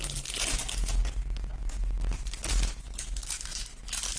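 Foil trading-card packs being torn open and crinkled by hand: several irregular tearing rustles, the loudest a little under three seconds in, over a steady low hum.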